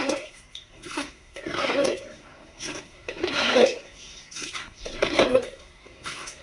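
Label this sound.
water splashing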